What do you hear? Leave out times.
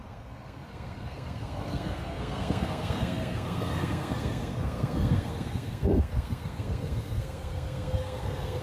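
JR 209 series electric train pulling in and rolling past close by, its traction motors whining in tones that fall steadily in pitch as it slows, over wheel-on-rail rumble.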